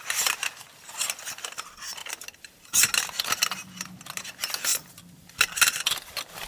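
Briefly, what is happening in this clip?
Tent fabric and camping gear being handled in irregular bursts of rustling, with zips drawn and small clicks in between.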